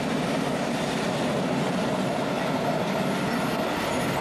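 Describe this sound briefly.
Steam locomotive 477.043 (ČSD class 477.0) running past at slow speed with a train of passenger coaches, wheels rolling over the rails and points.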